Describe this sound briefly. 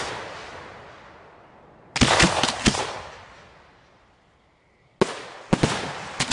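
Display fireworks being hand-fired at close range.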